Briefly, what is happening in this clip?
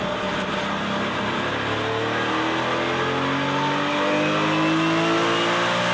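Porsche 996 GT3 Cup race car's flat-six engine heard from inside the cockpit under hard acceleration. The engine note holds low.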